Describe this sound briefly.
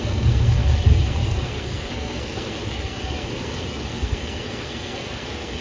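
Steady rain falling through a thunderstorm.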